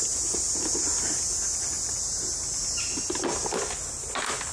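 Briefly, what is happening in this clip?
A steady high-pitched chorus of insects.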